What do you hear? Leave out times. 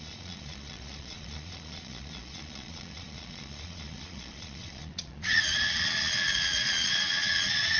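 Electric drive motors and gearboxes of a DieCast Masters CAT 297D2 RC compact track loader.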